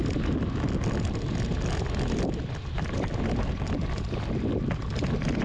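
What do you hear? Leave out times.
Wind buffeting an action camera's microphone on a mountain bike ride, over the steady rumble of knobby tyres rolling on a dirt and leaf-covered trail, with frequent short clicks and knocks from the bike over roots and bumps.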